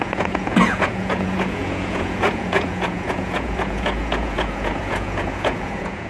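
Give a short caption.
Inkjet printer printing.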